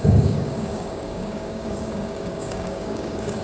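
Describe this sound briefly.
Low, steady hall room tone.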